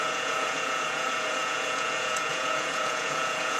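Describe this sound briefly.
Small vertical mill head running at its lowest spindle speed, 420 RPM, while a reamer is hand-fed through the piston valve's drive-pin hole: a steady machine hum with several fixed pitches.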